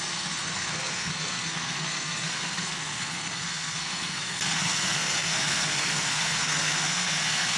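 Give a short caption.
Steady engine noise with a strong high hiss from an aircraft tow tractor pulling an F-5E Tiger II fighter.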